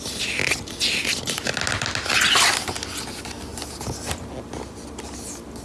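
A page of a paper picture book being turned by hand: a soft paper swish with a quick run of sharp flapping clicks about one and a half seconds in, then a few faint ticks as the page settles.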